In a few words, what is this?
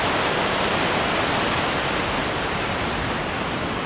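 ocean waves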